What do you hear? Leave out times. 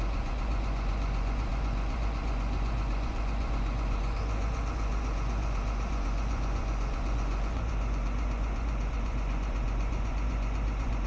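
1995 GMC TopKick wrecker truck's engine idling steadily while its boom controls are worked.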